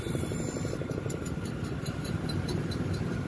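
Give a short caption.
Motorcycle engine running steadily on the move in street traffic among other motorbikes.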